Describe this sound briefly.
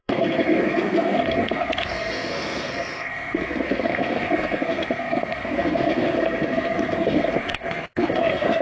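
A scuba diver breathing through a regulator as heard by an underwater camera.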